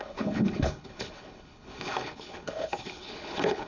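A few light plastic clicks and knocks as a 12-volt power plug is handled against a thermoelectric cooler's plastic case, the sharpest about half a second in and again near the end.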